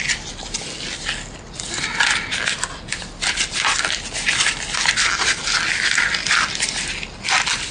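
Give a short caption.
Packaging being handled and pulled apart by hand: irregular bursts of rustling and scraping with scattered sharp clicks.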